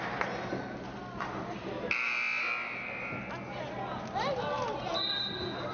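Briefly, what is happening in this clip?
Basketball game sounds in a school gymnasium: a crowd talking and calling out.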